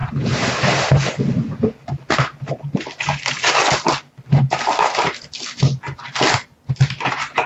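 Plastic wrap being torn off a box of hockey trading cards, a rustling rip, followed by crinkling and crackling as the foil card packs inside are taken out and handled.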